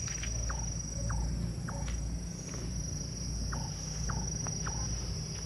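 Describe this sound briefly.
Night-time chorus of crickets: a steady high-pitched trill throughout, with scattered faint clicks over a low pulsing rumble.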